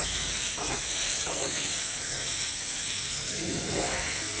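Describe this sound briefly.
Pressure-washer foam spray hissing steadily against the side panel of a truck trailer.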